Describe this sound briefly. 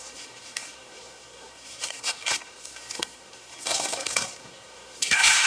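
Restaurant kitchen clatter: dishes and utensils clinking and knocking at irregular moments.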